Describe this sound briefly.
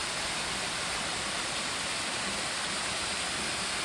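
Water pouring steadily down several fountain columns into a shallow pool: a continuous, even rushing splash.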